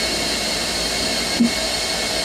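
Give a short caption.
Compressed-air vacuum toilet starting its flush cycle at the push of the button.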